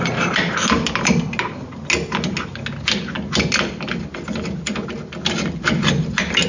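Irregular metallic clicks and clinks as a screw-type brake caliper piston compression tool is handled and set against a rear brake caliper, with a sharper clack about half a second in.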